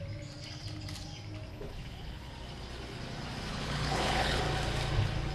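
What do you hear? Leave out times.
A vehicle passing by.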